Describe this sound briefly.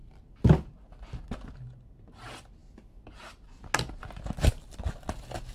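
Plastic shrink wrap being torn off and crinkled while a box of trading card packs is opened, with the cardboard boxes and cards handled. It is a steady run of irregular rustles, tearing sounds and light sharp taps.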